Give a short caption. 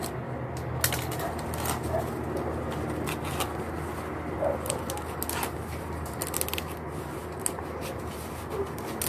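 Large fresh green leaves being stripped and torn by hand: irregular crisp rips and rustling as strips are peeled off along the leaves.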